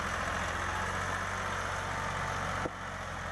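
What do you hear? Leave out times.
Farm tractor diesel engine running hard while pulling a loaded trolley.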